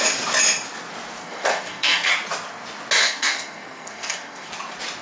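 Kitchenware being handled: a string of separate clinks and knocks, one near the start ringing briefly and the loudest a little past two and a half seconds in.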